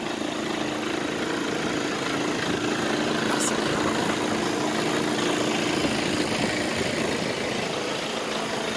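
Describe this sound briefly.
Iveco Stralis Hi-Way 460 tractor unit's six-cylinder diesel engine idling steadily.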